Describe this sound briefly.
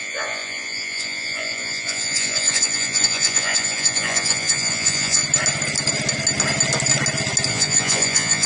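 Newborn puppies suckling at their mother's teats.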